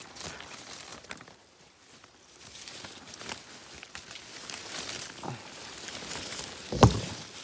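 Rustling and crackling of leaves and twigs, with scattered small snaps and clicks and one heavy thump about seven seconds in.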